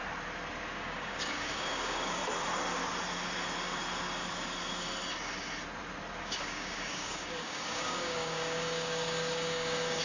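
Unic spider crane running steadily, with a whine from its engine and hydraulics rising twice as the boom is worked. The first whine comes about one and a half seconds in and lasts about three seconds as the boom goes up. The second comes near the end and lasts about two seconds as the boom comes down.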